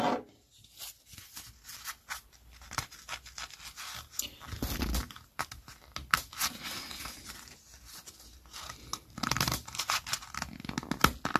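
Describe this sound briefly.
Stiff tarpaulin fabric being folded, flexed and pulled by hand, crackling and rustling in irregular bursts as a cured liquid patch on it is put to the test.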